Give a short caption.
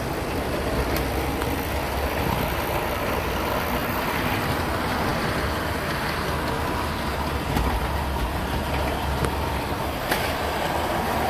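Model train locomotives running on a DC layout.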